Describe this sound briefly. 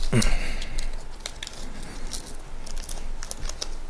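Knife cutting open plastic coin packaging, with crinkling plastic and scattered light clicks.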